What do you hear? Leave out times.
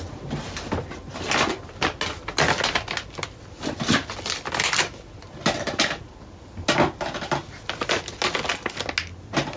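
Craft stamps and supplies being rummaged through and handled on a table: irregular clicks, taps and rustles with no steady rhythm.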